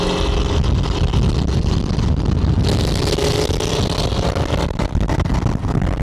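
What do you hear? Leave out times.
Car engine and road noise heard from inside a moving car at road speed: a steady low rumble with a fluttering rush, and the engine note climbing slowly.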